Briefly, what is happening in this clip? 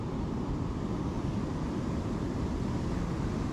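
Steady rush of surf breaking along the shore, with wind rumbling on the microphone.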